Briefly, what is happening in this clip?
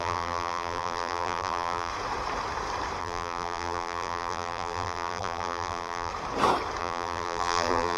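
Steady rush of flowing water.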